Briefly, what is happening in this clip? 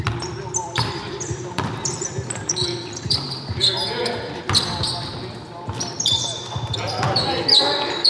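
A basketball dribbled and bouncing on a hardwood gym floor amid players' shouts and calls.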